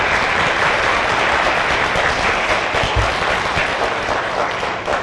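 Audience applauding, a dense steady clapping that dies down near the end.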